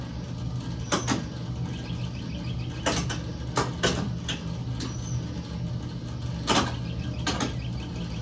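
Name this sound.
arcade game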